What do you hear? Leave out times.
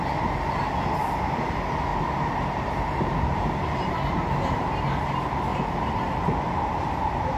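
Inside the cabin of an SMRT Kawasaki-Sifang C151B metro train under way.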